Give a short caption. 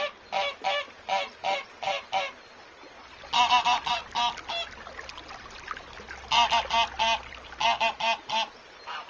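Flock of domestic geese and ducks calling.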